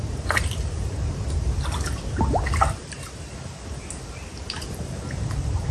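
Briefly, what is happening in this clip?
Small water drips and plops on a muddy pond surface, scattered and irregular, over a low rumble.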